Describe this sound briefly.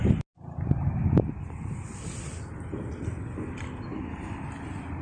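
Wind buffeting a phone's microphone as a low, fluctuating rumble.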